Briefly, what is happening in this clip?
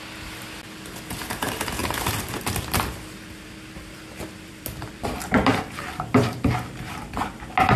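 A spatula knocking and scraping against a nonstick frying pan while chicken pieces are tossed through a sticky, bubbling glaze.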